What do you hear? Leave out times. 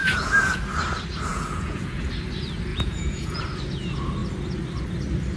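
Outdoor ambience: small birds chirping and whistling in short calls here and there, over a low steady rumble.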